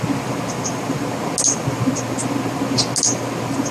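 Computer mouse clicking: a quick cluster of clicks about one and a half seconds in and another around three seconds, over near silence.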